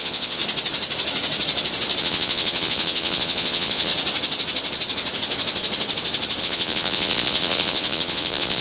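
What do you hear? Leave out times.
Mount Washington Cog Railway train heard from on board while it moves: a steady hiss over a rumble, pulsing quickly and evenly.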